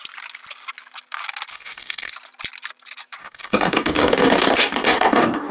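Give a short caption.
Clear moulded plastic clamshell packaging crinkling and crackling as hands bend it and push in its retaining knobs to free a toy.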